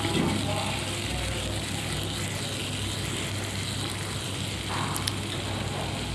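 Sliced onions, ginger and garlic frying in hot oil in a nonstick kadai: a soft, steady sizzle, with a light click about four and a half seconds in.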